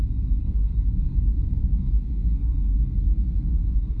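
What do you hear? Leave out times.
Steady low rumble of a jet airliner cabin in flight on descent, engines and airflow heard from a window seat.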